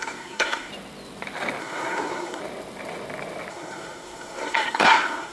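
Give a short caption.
Skateboard on asphalt: a couple of knocks of the board.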